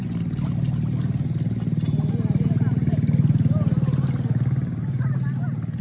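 A motor vehicle's engine running close by: a low, evenly pulsing sound that grows louder toward the middle and then fades.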